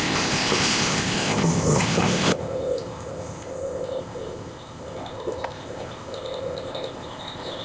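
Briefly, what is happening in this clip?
A train passing and rumbling away, its noise fading steadily.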